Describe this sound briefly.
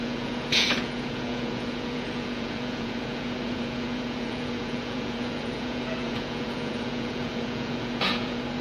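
Bottle-filling machine and conveyor running with a steady hum, broken by a few sharp clicks and knocks as plastic bottles are set in place and moved.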